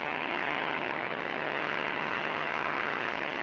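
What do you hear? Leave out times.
Airbus A350-900's Rolls-Royce Trent XWB turbofan engines running at low taxi power as the airliner rolls along the taxiway, a steady rushing sound.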